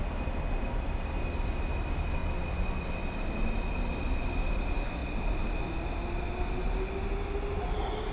Zhongxiao Fuxing Station - soundwalk
Zhongxiao Fuxing Station, In the process of moving escalator
Binaural recordings, Sony PCM D100 + Soundman OKM II
台北市 (Taipei City), 中華民國, 3 April